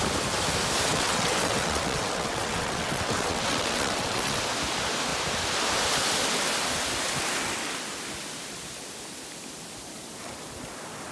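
Ocean surf washing up a beach: a steady rush of foam that eases off about two-thirds of the way through, then swells again as a new wave breaks near the end.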